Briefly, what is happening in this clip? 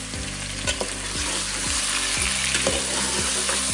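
Raw chicken pieces sizzling in hot oil and softened onions in an aluminium pot, stirred with a steel spoon that scrapes through the pieces and knocks against the pot a few times.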